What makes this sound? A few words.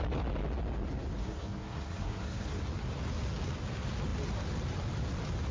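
explosion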